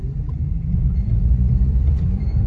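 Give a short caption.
Inside the cabin of a Ford Escape being driven, the engine and road noise make a steady low rumble.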